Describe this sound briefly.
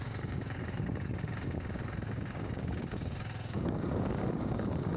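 A vehicle engine running steadily with wind buffeting the microphone.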